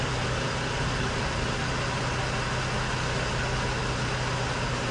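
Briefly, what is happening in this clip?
Chevrolet Trailblazer's straight-six engine idling steadily, warmed up.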